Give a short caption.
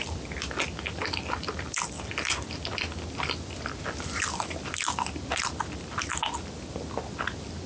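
Close-miked eating sounds: soft, wet chewing of strawberry crepe cake and cream, with frequent irregular mouth clicks and smacks.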